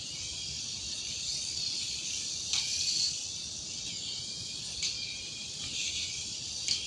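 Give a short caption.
Turbo Racing C75 1:76 micro RC car running laps: its tiny electric motor and gears give a steady, high-pitched hissing whir, with a few light clicks along the way.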